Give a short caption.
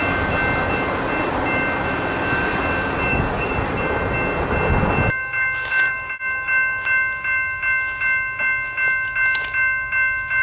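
The noise of a freight train that has just passed dies away under the steady ringing of a railroad grade-crossing bell.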